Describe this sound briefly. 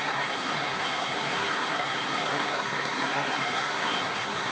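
Evinrude 15 hp two-cylinder two-stroke outboard just after a pull start, running.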